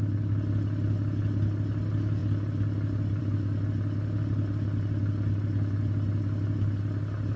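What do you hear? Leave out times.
Car engine idling steadily, its exhaust running through freshly fitted long-tube headers.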